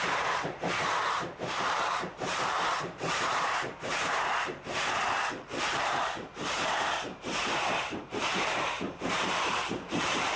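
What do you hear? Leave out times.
Steam locomotive working hard with a heavy freight train on a climb.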